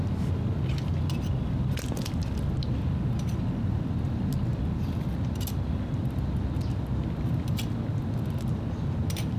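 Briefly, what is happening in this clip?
Asian bullfrog eating live worms: scattered sharp clicks and small crunches as it snaps them up and swallows.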